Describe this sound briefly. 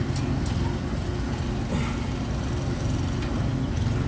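A few light clicks and knocks of hand tools and metal suspension parts, from work on a car's front lower control arm, over a steady low hum.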